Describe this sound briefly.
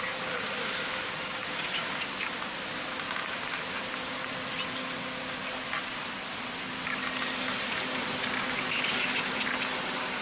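Crickets chirping in a steady, high, even trill as an evening insect chorus.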